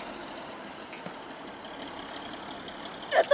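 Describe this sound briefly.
A steady even background hum.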